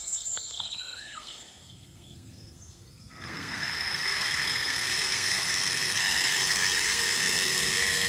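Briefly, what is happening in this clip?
Birds chirping and calling.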